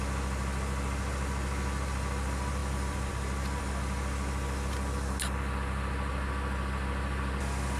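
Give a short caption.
A vehicle engine idling steadily, with a single sharp click late on.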